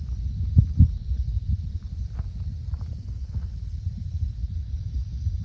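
Rattlesnake hidden in a bush, rattling as a steady high buzz, a defensive warning. Two short thumps sound about half a second in.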